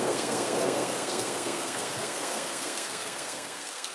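Heavy rain pouring onto a flooded meadow and its standing water, a dense steady hiss. A fuller, lower swell is loudest about a second in and slowly eases off.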